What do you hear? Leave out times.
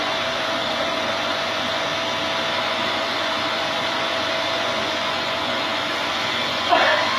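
Vacuum cleaner running steadily with one constant tone in its noise, being run over a Bengal cat's fur.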